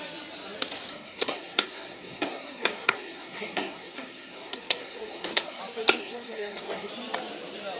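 Heavy knife chopping through a large rohu (rui) fish on a wooden log chopping block: about a dozen sharp, irregularly spaced chops, the loudest about five and a half seconds in.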